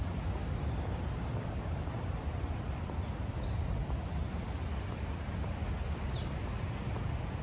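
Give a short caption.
Steady low outdoor rumble.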